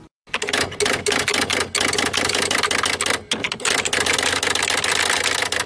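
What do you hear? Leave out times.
Electric typewriter being typed on in quick runs of sharp key strikes, broken by short pauses, with the machine's motor humming underneath.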